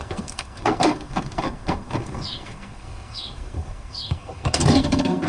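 Light knocks and handling clicks, then a louder clack about four and a half seconds in as the built-in microwave's door latch releases and the door swings open. A bird outside chirps three short falling notes.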